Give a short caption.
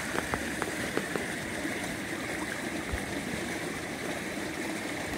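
Shallow creek trickling steadily over stones and logs.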